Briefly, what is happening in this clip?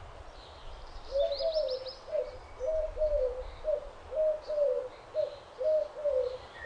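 Birds calling in a wetland.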